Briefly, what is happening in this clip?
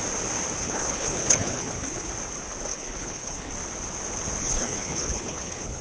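Sea surf washing against a rocky shore with wind on the microphone, under a steady high-pitched insect drone.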